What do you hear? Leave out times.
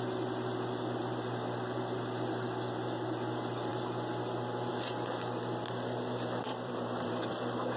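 Steady electric hum and water noise from a saltwater aquarium's pump and filtration running, with a few faint clicks scattered through it.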